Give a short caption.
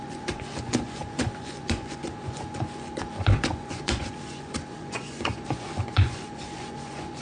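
Hands pinching, folding and pressing stuffed bread dough on a wooden board: soft rubbing and patting.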